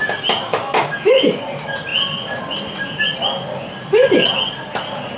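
Small night animals chirping in short high notes, repeated in runs, over a steady high tone. Scattered sharp clicks are heard, and twice, about a second in and near four seconds, a short low falling vocal sound.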